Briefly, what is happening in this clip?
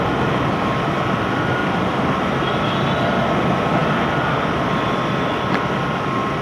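Passenger coaches of an express train rolling past and drawing away.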